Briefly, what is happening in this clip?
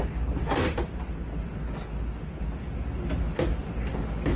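Scattered clicks and knocks of an HP 8100 inkjet printer's plastic casing and parts as they are handled and pried at with a small tool.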